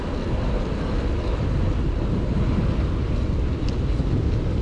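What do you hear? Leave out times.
Wind buffeting the microphone, with road rumble from a moving bicycle.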